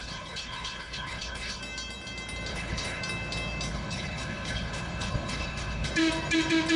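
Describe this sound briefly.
A small diesel switcher locomotive's horn sounds the grade-crossing signal, long, long, short, long, after a brief stuttering toot. It plays over a crossing warning bell ringing rapidly and the rising rumble of the approaching diesel engine.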